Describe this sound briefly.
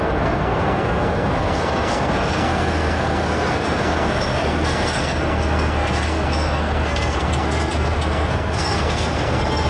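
Steady roar of a Boeing 767-300's jet engines heard across the airfield as it holds on the runway.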